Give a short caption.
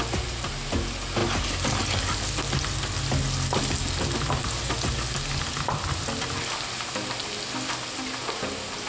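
Chopped ginger, garlic and green chillies sizzling in hot mustard oil in a pan, with a spoon stirring through them and clicking against the pan now and then.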